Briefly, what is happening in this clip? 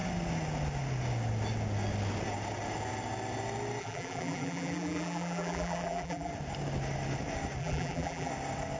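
Race car engine running hard, heard from on board with wind and road noise underneath. The note holds fairly steady for most of the time.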